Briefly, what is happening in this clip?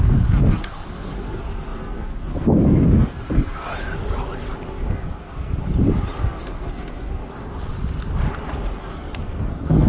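Wind buffeting the action camera's microphone in repeated low gusts, over steady road and traffic noise.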